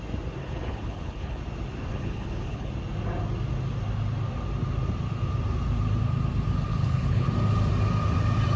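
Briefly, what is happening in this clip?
CSX freight train's lead diesel locomotives approaching, a low engine rumble growing steadily louder.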